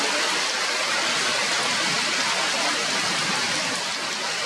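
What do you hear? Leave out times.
Steady rain falling on the leaves of the forest trees.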